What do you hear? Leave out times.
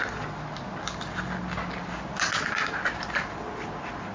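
Pre-cut card pieces of a press-out pullback plane kit being popped out of their sheet and folded: scattered light clicks and crackles.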